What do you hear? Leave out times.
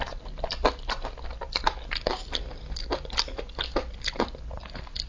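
Eating sounds of a saucy noodle-and-rice dish.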